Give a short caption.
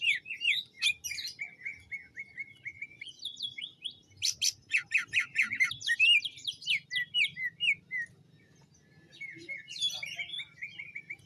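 Male green leafbird (cucak ijo) singing in the fast, chattering 'ngentrok' style: runs of quick, sharp whistled notes and rapid trills.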